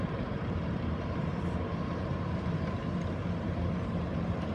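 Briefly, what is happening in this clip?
Compact track loader's diesel engine running steadily while it works, pulling up old artificial turf.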